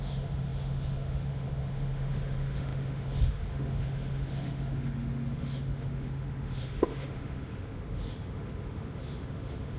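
Small bird chirping outdoors, short high downward chirps repeating every half second to a second, over a steady low hum. A dull knock comes about three seconds in and a brief sharp click about six and a half seconds in.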